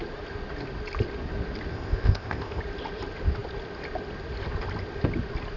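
Wind on the microphone and water moving against a boat as a sailing canoe slides across a lake, with a few short knocks scattered through.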